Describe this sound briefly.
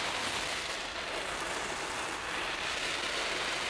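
Rice grains pouring in a thin stream from a swinging pendulum cone onto rice paper, a dense crackling patter like rain on a surface.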